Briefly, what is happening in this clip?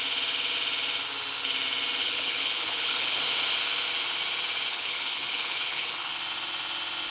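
Belt grinder running.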